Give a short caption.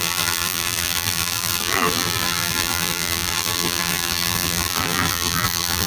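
Knife and fork clicking and scraping a few times on a ceramic plate as a cooked steak is cut, over a faint steady hiss.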